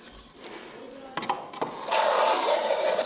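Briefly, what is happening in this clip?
Steel plastering trowel spreading and scraping filler across a plaster wall, in several strokes.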